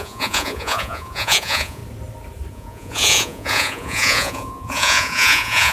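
A flat white strip swished and scraped across a wooden floor in rasping strokes: a quick run of short rubs, a brief lull, then louder, longer rubs in the second half.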